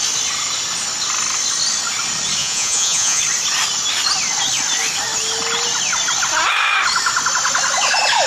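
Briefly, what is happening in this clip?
Cockatoos calling.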